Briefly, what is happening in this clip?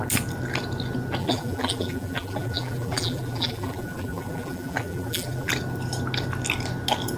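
Bubble gum being chewed: irregular wet clicks and smacks of the mouth, over a faint steady hum.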